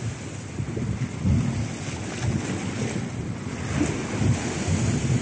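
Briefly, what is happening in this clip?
Sea waves washing and surging against the rocks, with wind blowing over the microphone.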